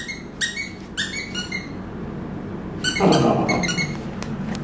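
Squeaky raccoon dog toy being squeezed over and over in short high-pitched squeaks: a quick run of about five, a pause of about a second, then another run.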